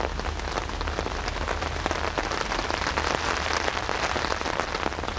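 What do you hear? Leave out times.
Steady rain hiss.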